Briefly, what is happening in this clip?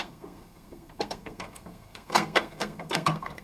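Plastic clicking and rattling from a Dickie Toys garbage truck's rear bin lifter, turned by hand with its side knob as it raises and tips a toy wheelie bin.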